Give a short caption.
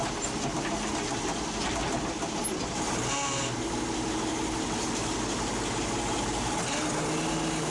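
Loader tractor engine running, heard from the operator's seat.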